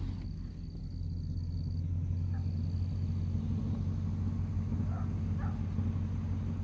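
A vehicle running, heard from inside the cab: a steady, unchanging low engine and road rumble.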